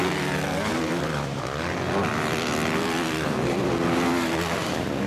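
Several motocross dirt bike engines racing, revving up and down in a continuous, overlapping drone.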